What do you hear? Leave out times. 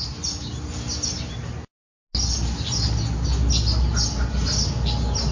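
Baya weavers chattering at their nest colony: a dense, continuous stream of short, high chirps, broken by three brief silences.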